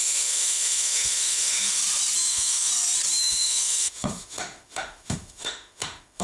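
Cordless drill boring a bolt hole through a plastic pulley and the plywood disc beneath it, a steady whirring, cutting sound that stops suddenly about four seconds in. After it, a run of sharp, evenly spaced knocks, about three a second.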